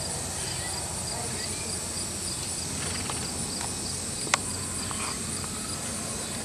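Insects chirping steadily in a high, evenly pulsing drone, with a single sharp click about four and a half seconds in.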